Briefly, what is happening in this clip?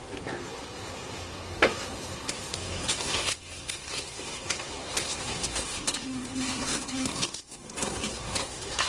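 A cat pushing and climbing through the long leaves of a houseplant: leaves rustling and scraping.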